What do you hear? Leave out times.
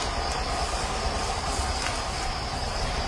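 Steady high-pitched chirring of field insects, with a low rumble underneath and a few sharp clicks.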